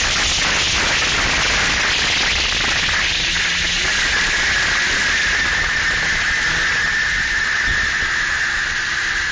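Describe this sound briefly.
Snowmobile running at speed, heard as a steady rushing hiss with a steady high whine.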